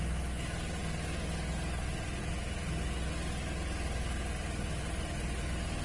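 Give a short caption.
A fishing boat's engine running steadily, a loud, even hum that does not rise or fall.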